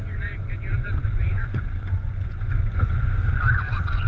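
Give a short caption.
Wind buffeting the microphone with a heavy low rumble, while a handheld marine VHF radio speaker carries a thin, muffled voice transmission in two stretches, the Coast Guard replying to the kayakers.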